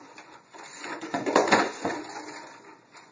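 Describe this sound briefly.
Empty plastic water bottles crinkling and clattering on a tile floor as a puppy noses and pushes them, in irregular bursts with sharp clicks.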